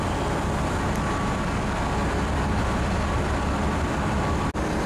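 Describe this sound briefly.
Steady low drone of a ferry's engines under way, with a constant machinery hum and wind buffeting the microphone.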